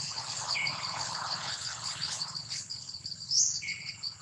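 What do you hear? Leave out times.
Insects trilling steadily in a high, rapidly pulsing drone, with short rising bird chirps scattered throughout.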